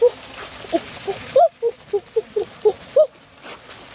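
A woman's short, high vocal squeaks and gasps, about ten in quick succession.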